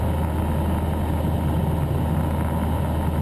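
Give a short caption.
Cessna 172N Skyhawk's four-cylinder Lycoming O-320 engine and propeller in steady cruise flight: a loud, even drone with a strong low hum.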